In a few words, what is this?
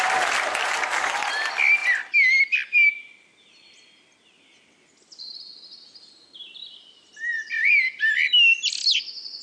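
bird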